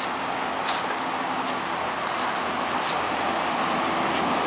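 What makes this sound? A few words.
creek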